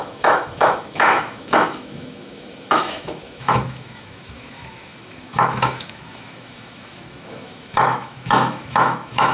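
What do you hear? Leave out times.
Knife chopping sausage into cubes on a wooden cutting board: sharp knocks of the blade on the board in short runs.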